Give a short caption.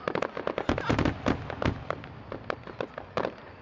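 Fireworks going off: a fast, irregular run of sharp pops and crackles.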